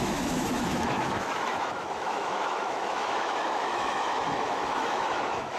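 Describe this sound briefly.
LMS Black 5 two-cylinder steam locomotive and its train passing.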